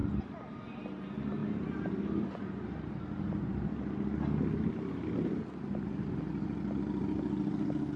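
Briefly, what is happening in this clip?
City street ambience: a steady hum of road traffic, with passers-by talking and faint footsteps on the paving.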